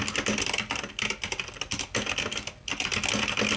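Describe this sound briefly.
Continuous two-handed typing on an Ajazz K685T mechanical keyboard with red (linear) switches: a fast, relatively muted clatter of keystrokes.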